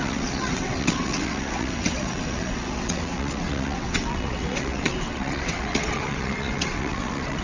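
Outdoor city-park ambience: a steady hum of nearby traffic with indistinct voices of passers-by and occasional bird chirps. Light sharp clicks come about once a second.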